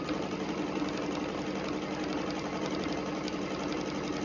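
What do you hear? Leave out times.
Electric sewing machine stitching at a steady, fast speed through a fabric pocket and terry-cloth towel, the needle going in a rapid even rhythm.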